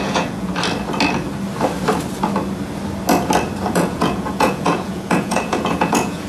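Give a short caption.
Small metal clicks and clinks of mounting hardware being handled and a ratchet wrench being worked on the pod-light bracket bolt, irregular.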